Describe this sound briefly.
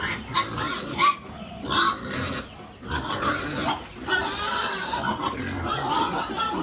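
A group of pigs grunting and eating at a feeding trough.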